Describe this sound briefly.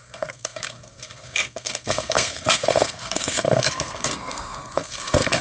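Fried potato wedges tumbling from a wire fry basket into a glass bowl lined with paper towels: irregular light clicks and rustling.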